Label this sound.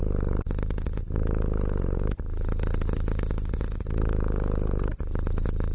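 cat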